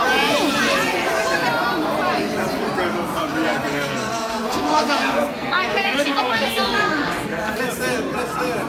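Several people talking at once in a large room, overlapping voices and chatter.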